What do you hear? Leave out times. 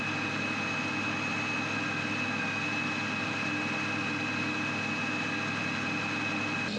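John Deere 8400 tractor's diesel engine running steadily while pulling a planter across the field.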